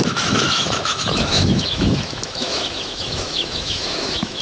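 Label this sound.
footsteps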